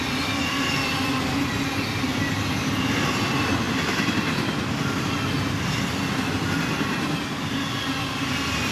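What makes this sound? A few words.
train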